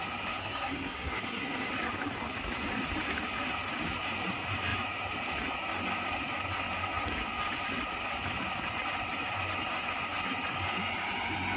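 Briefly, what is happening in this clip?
Massey Ferguson 9500 Smart tractor's diesel engine running steadily as it pulls a trenching machine across the field.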